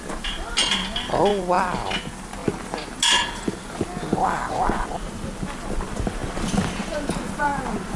Foreland - a sound walk we took
England, United Kingdom, European Union